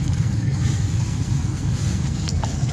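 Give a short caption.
Steady low rumble of wind buffeting the microphone.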